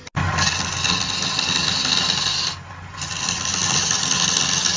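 A hand-held turning tool cutting the end of a spinning wooden blank on a wood lathe: a steady, loud scraping hiss that starts abruptly about half a second in and breaks off briefly in the middle before resuming.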